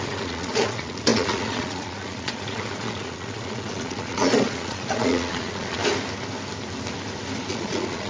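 A ladle stirring a thick curry in a metal kadai, scraping and knocking against the pan several times over a steady sizzle from the simmering curry.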